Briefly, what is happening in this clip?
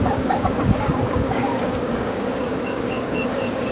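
Honey bees from an opened feral colony buzzing in a steady hum around the hive cut-out.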